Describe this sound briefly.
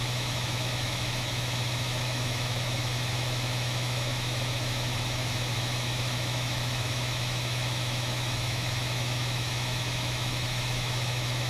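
Beriev Be-103 seaplane's twin Continental IO-360 piston engines and propellers running steadily in cruise flight, a constant low hum under heavy wind rush over an outside-mounted microphone.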